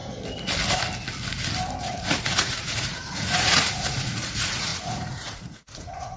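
Thin plastic bag crinkling and rustling under a squirming baby monkey, in uneven bursts, with a few short faint squeaks.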